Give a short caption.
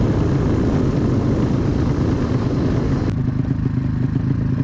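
Drag-racing motorcycle engine at full throttle.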